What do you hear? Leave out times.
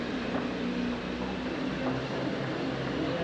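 Lifted Jeep's engine running steadily at low speed as it crawls forward, its pitch stepping slightly up and down.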